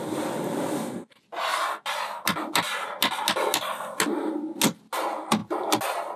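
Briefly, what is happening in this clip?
Small magnetic balls clicking sharply as they snap onto one another in quick, irregular runs. Between runs come stretches of balls rubbing and rolling against each other.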